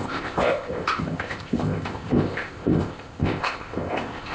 Neustadt-Süd, Köln, Deutschland - cologne, kyllstraße. metal workshop
Inside a metal workshop. The sound of steps, preparation of tools, switch on of an electric engine, the engine fan and the sound of velving and hammering metal.
soundmap nrw - social ambiences and topographic field recordings
Cologne, Germany, 30 May 2012, 12:00